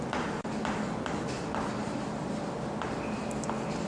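Chalk writing on a chalkboard: faint scratching with about six light, irregular taps as the letters are formed.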